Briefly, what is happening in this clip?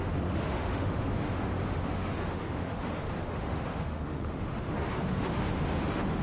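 Wind rushing over the microphone of a camera mounted on top of the wing of an E-flite Cessna 150 Carbon-Z RC plane in flight, with the steady hum of its electric motor and propeller underneath.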